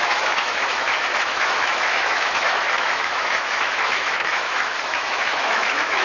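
A large audience of schoolchildren applauding, a steady, dense clapping that holds throughout.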